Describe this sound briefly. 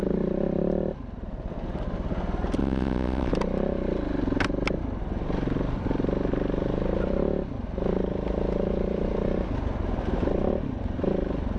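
KTM 690 big-bore single-cylinder engine running on a trail ride, its pitch rising and falling as the throttle is opened and closed, with brief dips where it is backed off.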